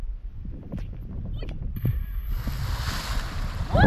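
A person plunging into river water: a splash about two seconds in, then a second and a half of spraying, churning water. Wind buffets the microphone throughout.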